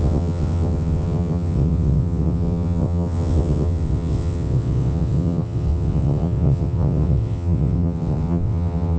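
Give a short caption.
Motorcycle engine running while riding, its note shifting up and down a few times with the throttle, with wind rushing over the microphone.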